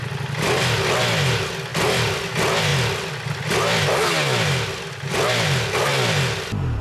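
Ducati Multistrada V4S's 1158 cc V4 engine revved from idle through an Akrapovic silencer, about five blips, each rising sharply and falling back toward idle. Near the end the sound turns duller and deeper.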